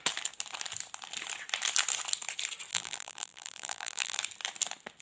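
Plastic snack-pack wrapper crinkling and crackling in the hands as it is worked open, a dense run of small crinkles that stops just before the end.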